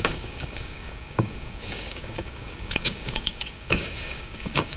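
Handling noises from wrapping electrical tape around a truck's wiring harness: scattered soft clicks and taps, with a quick run of sharp snaps a little past halfway.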